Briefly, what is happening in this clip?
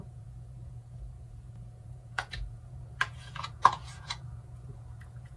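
A spoon clicking and scraping against a plastic yogurt tub as thick yogurt is scooped into a ceramic bowl. There are scattered soft clicks.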